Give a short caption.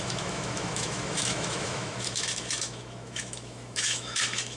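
Small metal screws and RC car parts being handled on a glass tabletop.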